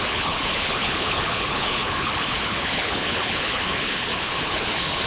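Loud, overdriven wind noise rushing over a helmet-mounted camera's microphone, with the high whine of a 125 cc two-stroke kart engine running at racing speed underneath, its pitch wavering slightly.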